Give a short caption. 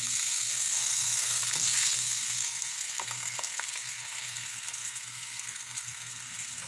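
Coconut milk sizzling and crackling in a hot frying pan over sautéed tuna, with a wooden spatula stirring.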